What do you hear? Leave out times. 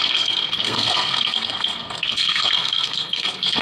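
Hot oil sizzling and crackling in an aluminium pressure cooker as whole peeled boiled eggs are dropped in to fry, a steady hiss dotted with many small pops.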